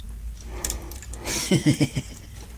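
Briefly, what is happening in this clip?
Lock pick working the pins of a pin-tumbler lock cylinder.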